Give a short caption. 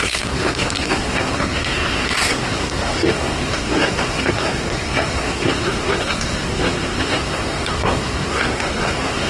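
Close-up eating sounds of a spicy lotus-stem salad with raw shrimp: crunching and chewing, with many irregular sharp crackles and clicks.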